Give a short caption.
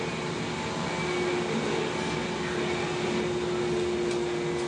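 Ship crane's hoist machinery running with a steady hum, heard from inside the operator's cab as the container spreader is lowered.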